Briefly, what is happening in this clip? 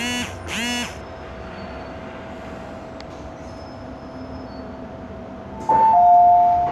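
Steady running noise inside an MTR M-Train carriage, with a constant whine, nearing a station.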